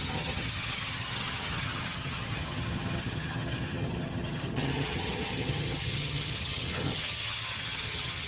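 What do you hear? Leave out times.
Angle grinder cutting through a metal shifter bracket.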